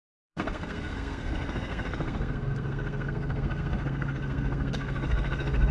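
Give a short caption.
Light helicopter's engine and rotor running steadily, heard from inside the cockpit, a constant drone with a steady hum.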